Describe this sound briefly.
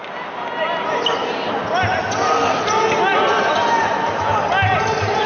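A basketball being dribbled on a hardwood arena court.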